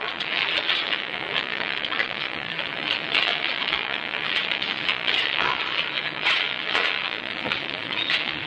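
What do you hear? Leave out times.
Scrap iron clattering as it is dumped onto a scrap heap.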